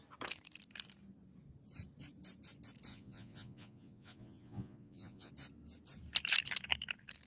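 Rapid short hisses of red paint being sprayed onto a steel katana blade, about three or four a second, with a longer, louder burst near the end.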